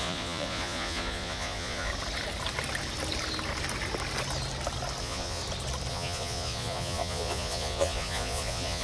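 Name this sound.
waterfall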